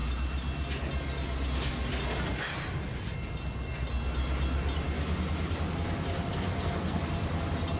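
Covered hopper car of a slow freight train rolling past, its wheels rumbling steadily with repeated clicking and clacking over the rails.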